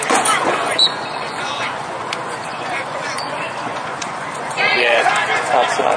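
Voices calling out across a lacrosse game, heard at the start and again about five seconds in, with a quieter stretch between. A few sharp clacks are heard in the first half second, and one faint one near the middle.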